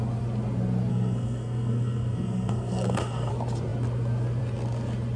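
Steady low machine hum of café equipment, with a single sharp clink about halfway through as cups and pitchers are handled on the counter.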